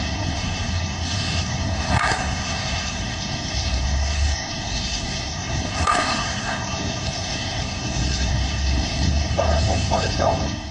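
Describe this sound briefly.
A two-piece carbon composite slowpitch softball bat (the 2020 ONYX Ignite) hitting pitched softballs.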